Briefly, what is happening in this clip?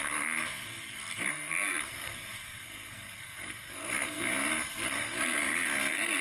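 Motocross dirt bike engine revving hard and dropping off again and again as the bike accelerates down straights and backs off for turns, heard from the rider's helmet.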